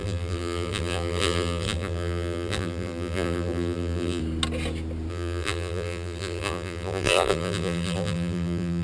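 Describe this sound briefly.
Knocks and clanks of someone climbing down an aluminium-runged fibreglass extension ladder, with hands and boots striking the rungs and rails. Three sharp loud clacks stand out.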